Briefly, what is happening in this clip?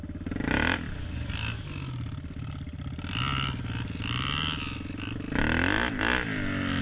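Dirt bike engine heard from the rider's helmet, revving up and dropping back over and over as the bike accelerates and shifts, with bursts of wind noise rushing over the microphone.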